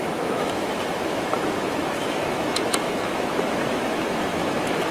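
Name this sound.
ambient noise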